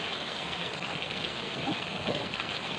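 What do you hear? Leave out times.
Steady hiss of flowing river water.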